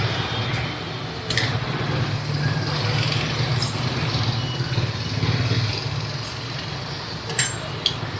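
Mustard seeds in hot oil in a kadhai give a few sharp pops near the end as they begin to splutter for the tempering. Under them runs a steady low rumble.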